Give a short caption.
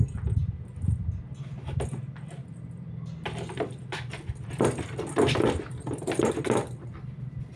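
A kitten scuffling and scratching on the cardboard floor of a box, its claws scraping the card.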